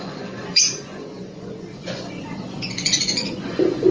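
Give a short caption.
Lovebirds calling while a hen is handled.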